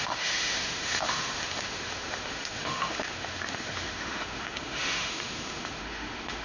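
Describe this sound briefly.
Curry simmering and sizzling in a steel wok over a wood fire, with sharp clicks and taps.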